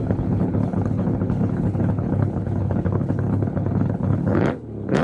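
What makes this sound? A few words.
car exhaust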